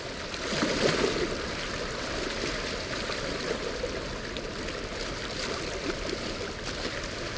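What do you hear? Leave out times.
Floodwater released from a dam rushing and churning through the tailrace.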